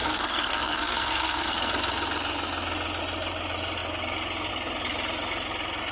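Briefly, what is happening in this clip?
Massey Ferguson 245 DI tractor's three-cylinder diesel engine running steadily under load as it pulls a tiller and a wooden levelling plank through soft soil. It grows gradually fainter as the tractor moves away.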